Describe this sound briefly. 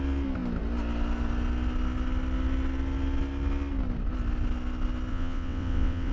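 Yamaha MT-25/MT-03 parallel-twin engine through an open 'hole' exhaust, heard from the rider's seat.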